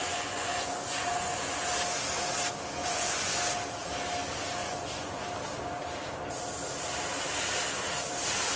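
Airbrush spraying paint in several short hissing bursts onto a fishing-lure body, over a steady machine hum with a constant faint whine.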